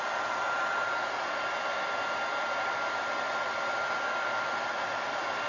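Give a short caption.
Raychem heat gun running steadily while shrinking heat-shrink tubing over a wire splice: a steady blowing rush with a single high whine that creeps slightly higher in pitch.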